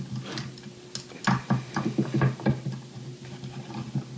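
Light metallic clicks and ticks at irregular spacing as a T-handle hex key works the screws out of a three-blade Max-Prop feathering propeller's hub, the metal key tapping and turning in the screw heads.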